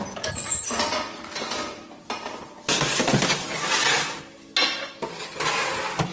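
Metal clanks and scrapes of an old multi-deck bakery oven's iron doors being worked and a metal baking tray of loaves being slid in, with a short high metallic squeal about half a second in.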